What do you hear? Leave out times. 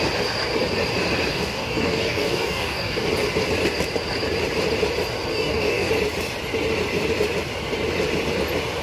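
Coaches of a passing Indian Railways express train, pulled by a diesel locomotive, rattling by at speed with an even clickety-clack over the rail joints.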